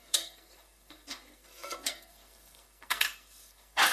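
Light metallic clinks and taps as the copper firebox assembly and its clamp are handled, a few separate clicks about a second apart, then a louder clatter of metal lasting under a second near the end.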